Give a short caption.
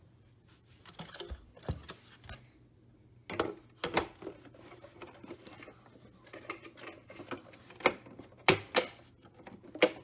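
A Hoover Turbopower 4000 upright vacuum's paper dust bag and plastic bag-compartment cover being handled and refitted: rustling.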